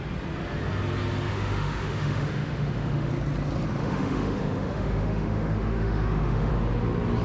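Road traffic: a motor vehicle's engine running with a steady low hum over a haze of tyre and street noise, growing louder toward the end.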